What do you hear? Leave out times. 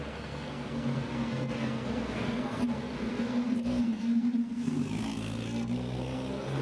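Austin-Healey 100/4 BN2's four-cylinder engine running as the car drives past at low speed.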